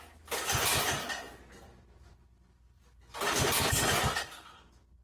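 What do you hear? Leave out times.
Antique Toro Snow Hound 20 snowblower's small gasoline engine being started.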